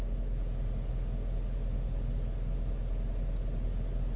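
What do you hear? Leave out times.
2015 Ford Mustang GT's 5.0 L V8 idling steadily while the car stands still, a low, even rumble with no revving.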